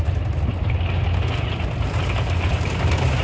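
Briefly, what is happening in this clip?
Steady rain falling on a campground, with a constant low rumble underneath and occasional sharp taps of drops landing close by.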